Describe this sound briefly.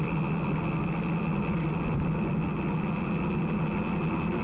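Steady rush of wind over a handlebar-mounted camera's microphone, with the road bike's tyres rolling on asphalt, on a continuous ride.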